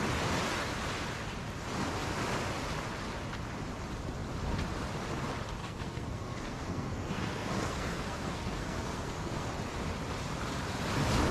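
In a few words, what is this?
ocean surf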